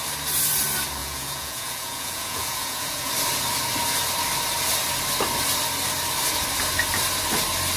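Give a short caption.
Large sawmill band saw ripping lengthwise through a mahogany log.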